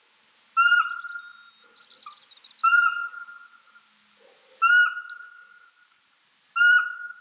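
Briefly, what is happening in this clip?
Pygmy owl calling a long series of short whistled toots on one pitch.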